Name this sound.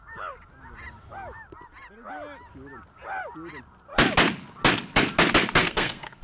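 geese and shotguns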